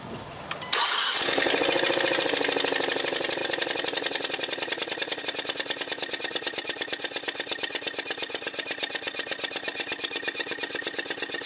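2017 Hyundai Elantra 2.0-litre four-cylinder engine starting about a second in and settling to a steady idle, with a fast, even ticking over it. One cylinder is not firing, because its coil is firing a spark plug held outside the engine for a spark test.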